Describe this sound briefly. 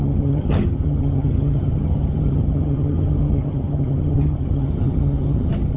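Car driving at steady road speed, heard from inside the cabin: a continuous low rumble of engine and tyres on the road, with scattered faint clicks.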